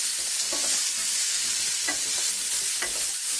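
Chopped tomato, onion and spices sizzling in coconut oil in a nonstick frying pan while a wooden spatula stirs and scrapes them, with a scrape about once a second. The tomato is being sautéed until it softens.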